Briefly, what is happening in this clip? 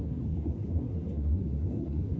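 Jet airliner cabin noise at a window seat over the wing: a steady deep rumble of engines and airflow, with a few faint clicks.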